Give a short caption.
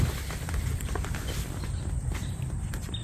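Footsteps on grass with handheld phone handling noise as someone walks outdoors.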